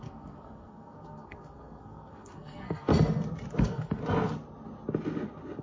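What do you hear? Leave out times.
Sharp knocks and clicks of kitchen items being handled on a counter over a steady low hum.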